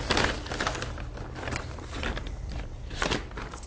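Clear plastic bag crinkling and rustling as a coiled wiring harness is pulled out of it, with a couple of sharper crackles.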